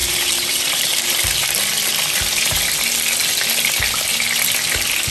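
Mackerel pieces and roe shallow-frying in hot oil in a frying pan: a steady sizzle with fine crackling.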